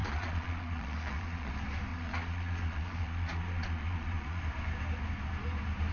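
Steady low rumble of background noise with a few faint ticks.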